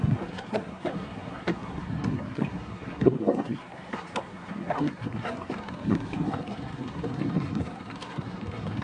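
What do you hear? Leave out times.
Small boat's outboard motor idling as a faint steady hum, under irregular gusts of wind buffeting the microphone.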